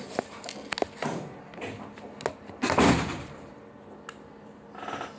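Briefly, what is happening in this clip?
Handling noise from a wristwatch and its leather strap worked close to the microphone.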